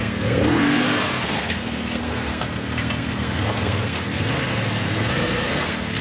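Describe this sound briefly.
Motorcycle engine under way, its pitch rising under throttle and dropping back again and again as the rider accelerates and changes gear.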